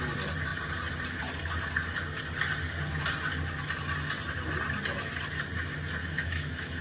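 Teeth being brushed with a manual toothbrush, with scrubbing strokes over a steady hiss and low hum.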